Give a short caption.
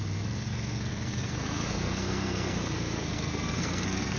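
ATV engines running hard under load, their pitch wavering as the throttle works, while a stuck 570 ATV is towed out of deep mud by another ATV on a tow rope.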